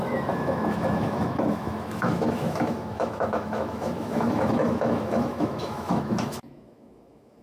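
Irregular clicks and knocks of a washing machine's rear panel being handled while its screws are put in and tightened by hand. The sound cuts off abruptly near the end.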